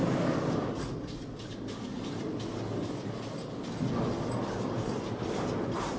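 Continuous rattling and clattering from a rope-and-pulley hoist lowering a load of ore bags down the mine raise.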